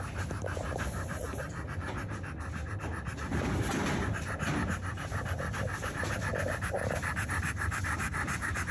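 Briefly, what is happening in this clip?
Newborn French Bulldog puppy suckling at its mother's teat: a fast, even run of wet sucking clicks, with a few louder rustles as the puppies shift against the fleece.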